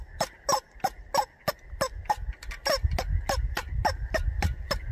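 Squeaking rubber chicken toy beaten again and again against a rifle and its scope. Each hit is a short slap with a brief squeak, about three a second, kept up throughout.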